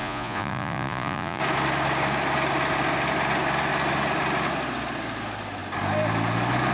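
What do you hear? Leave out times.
GAZ-66 truck engine working hard through deep mud.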